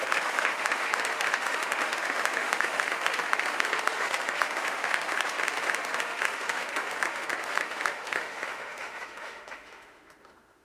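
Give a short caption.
Audience applauding.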